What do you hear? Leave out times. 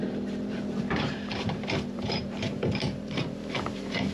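Bar clamps being handled and screwed tight on a freshly steamed wooden web frame.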